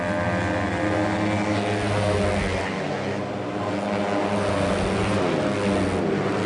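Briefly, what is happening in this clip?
A pack of 115cc automatic race scooters running hard, several engines overlapping at a high pitch that rises and falls as riders accelerate, back off and pass by.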